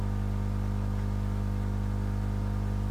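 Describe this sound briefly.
Steady electrical hum with a faint hiss, even and unchanging: a mains-type buzz of the recording chain with no other event.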